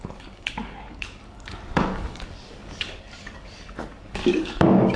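Eating by hand: rice and curry squished between the fingers and chewed, with scattered light taps and clicks on the plates and a louder knock about two seconds in. A brief burst of voice near the end.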